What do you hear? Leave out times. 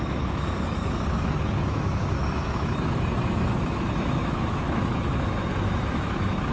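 WWII-era US Army heavy truck's engine running steadily as the truck rolls slowly past.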